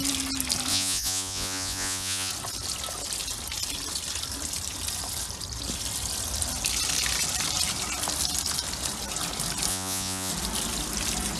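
Garden hose spraying water onto the grille and coil fins of an outdoor air-conditioner condenser unit: a steady hiss and splatter of water.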